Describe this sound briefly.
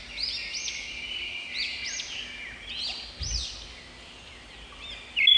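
Small birds chirping in quick runs of short, high, rising-and-falling notes, with a couple of soft low knocks.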